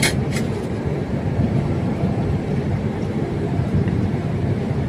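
Steady low drone of a cruise boat's engine, with a few short clicks in the first half-second.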